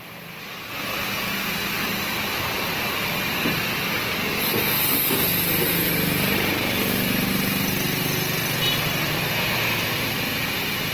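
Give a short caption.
Compressed air from a workshop air hose hissing steadily into a motorcycle fuel tank through its filler neck, pressurising it to push out the dents.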